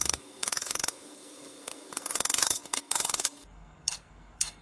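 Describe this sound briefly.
Rapid runs of light hammer taps on the domed steel head of a carriage bolt held on an anvil, peening the head to make it look old and hand-made.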